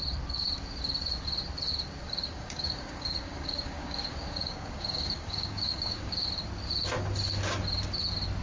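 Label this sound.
cricket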